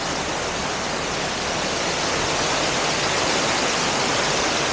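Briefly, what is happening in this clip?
Creek water rushing steadily over rocks in small rapids, with a few low knocks and thuds.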